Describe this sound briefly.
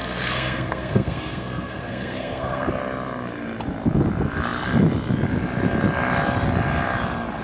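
Paramotor engine and propeller droning as the powered paraglider flies low overhead.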